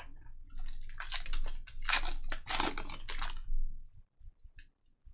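A trading card pack's wrapper being torn open and crinkled by hand, a dense run of crackling and rustling that stops just before 4 seconds in, followed by a few faint ticks as the cards are handled.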